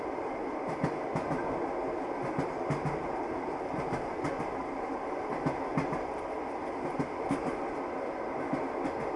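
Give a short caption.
A train running along the rails: a steady rumble with scattered clacks from the wheels.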